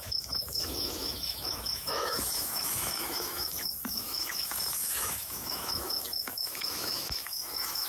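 Insects chirping faintly in a steady, quick, even pulse, about six a second, with soft rustling and one sharp click near the end.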